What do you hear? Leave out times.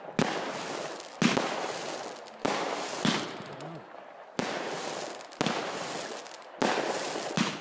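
Fireworks going off in a rapid series of aerial bursts.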